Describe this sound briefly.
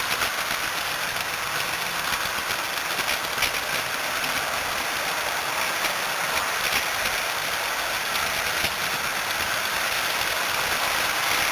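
HO-scale model train running on its track, heard from a camera riding aboard it: a steady whirring rush of the motor and wheels on the rails.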